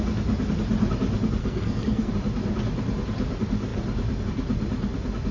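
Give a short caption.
Brienz Rothorn Railway rack steam locomotive No. 6 working slowly, with a steady low rumble and hum.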